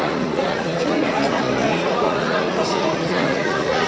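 Crowd chatter: many people talking at once, a steady babble of overlapping voices.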